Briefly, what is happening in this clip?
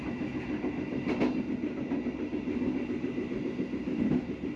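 Passenger carriage of the Serayu train running along the track: a steady rumble from wheels and rails.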